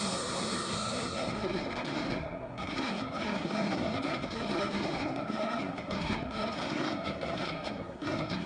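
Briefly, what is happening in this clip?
Loud, dense wash of noise from a live guitar, saxophone and drums trio playing free improvisation.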